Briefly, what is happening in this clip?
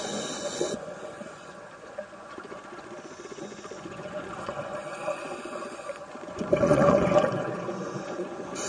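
Scuba diver breathing through a regulator underwater: a rumbling burst of exhaled bubbles.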